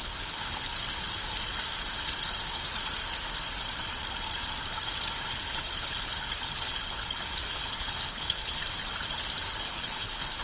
hydrophone recording of a water fountain
20 February 2010, ~14:00